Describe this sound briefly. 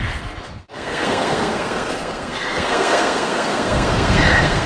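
Sea waves washing.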